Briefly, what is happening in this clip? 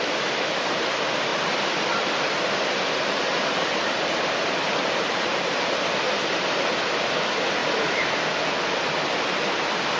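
The Eisbach's standing river wave: fast whitewater rushing steadily over the weir.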